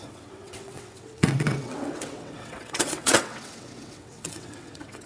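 Kitchen utensils and cookware knocking and clinking at the stove: a dull knock about one and a half seconds in, two sharp metallic clinks around three seconds in, then a few lighter clicks.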